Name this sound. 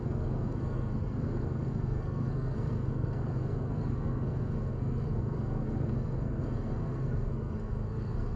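truck engine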